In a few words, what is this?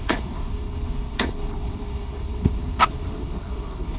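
knocks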